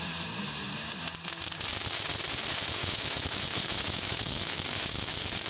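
Brothers Fireworks 'Oversize Load' fountain spraying sparks with a loud, dense, rapid crackle that thickens from about one and a half seconds in.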